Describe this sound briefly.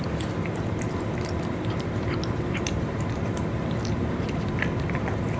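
A cat chewing and licking up small dog-treat crumbs from a foam floor mat: faint, scattered crisp clicks of crunching and tongue smacks.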